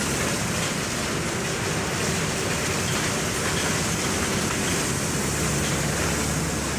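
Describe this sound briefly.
Mercedes-Benz OF-1722M bus's OM-924 LA four-cylinder inline turbodiesel running under way, heard from inside the Apache Vip II coach body. The engine note rises and drops several times over a steady haze of road noise.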